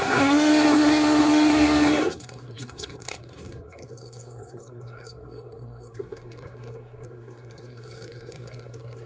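Kitchen blender motor spinning up and running loudly for about two and a half seconds, then switching off abruptly. A faint steady hum remains after it.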